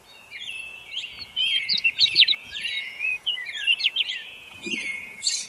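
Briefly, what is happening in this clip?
A chorus of small birds chirping and twittering, many short quick notes overlapping almost without pause, with brief lulls.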